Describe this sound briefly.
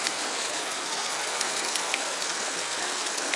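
Fast river current rushing and churning over rocks as white water, a steady hiss with a few faint ticks.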